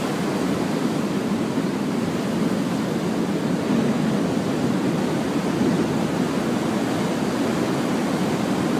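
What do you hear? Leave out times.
Heavy hurricane-swell surf: waves breaking offshore and whitewater washing up over a rocky shore, a steady, even rush of sea noise.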